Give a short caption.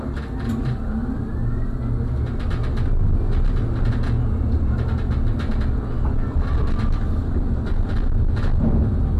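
Trolleybus running along a wet road, heard from the driver's cab: a steady low hum and road noise with scattered clicks and rattles.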